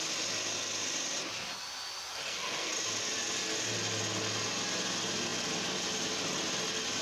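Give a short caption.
Handheld electric drill mounted in a drill-press stand, running under load as a large bit bores through steel sheet.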